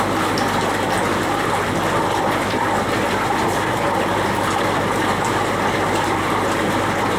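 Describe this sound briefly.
Steady trickling and gushing of water circulating through aquarium tanks, with a steady low hum underneath.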